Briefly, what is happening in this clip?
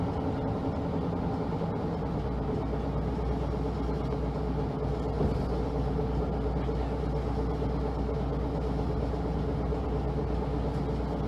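Route bus engine heard from inside the passenger cabin, running steadily with a low hum and a few steady tones.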